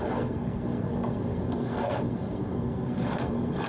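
Hands rubbing and smoothing Simonis billiard cloth on a pool table's slate bed: soft rustles, then two light clicks about half a second apart near the end, over a faint steady hum.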